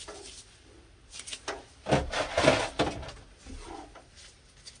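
Blue disposable gloves being pulled onto the hands: a few soft rustles and clicks about two seconds in, and a fainter one near four seconds.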